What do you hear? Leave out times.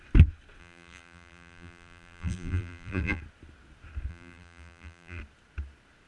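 Irregular thumps and rustling of dry brush and leaves close to a body-worn camera as its wearer moves about.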